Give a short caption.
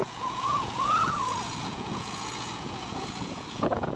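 Mahindra Yuvo diesel tractor engine running steadily as the mud-clogged tractor, rotavator attached, works through deep paddy-field mud at the edge of the bank.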